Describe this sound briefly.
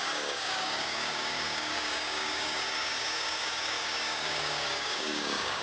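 Power drill boring down through a stack of paperback books, its motor running continuously under load, with the paper being shredded into shavings. The motor pitch wavers and dips several times as the bit bites into the paper.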